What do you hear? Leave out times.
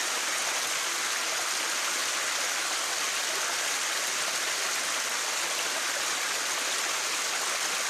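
Small creek pouring over a short drop, a steady rush of splashing water.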